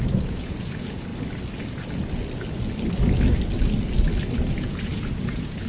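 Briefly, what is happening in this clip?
Thunderstorm.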